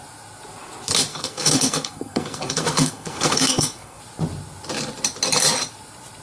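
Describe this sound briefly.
Small hard plastic makeup items clicking and clattering as they are handled, in three bursts of rapid clicks.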